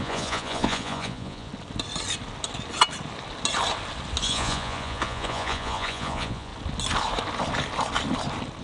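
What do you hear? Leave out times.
A metal spatula scraping and stirring cabbage and potato in a karahi, in repeated strokes over a light sizzle.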